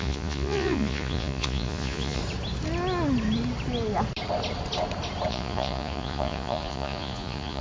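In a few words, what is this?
animal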